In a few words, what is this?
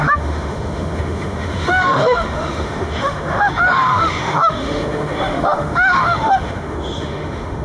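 goose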